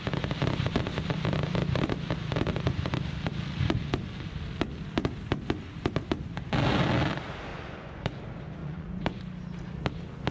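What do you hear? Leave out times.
Fireworks display.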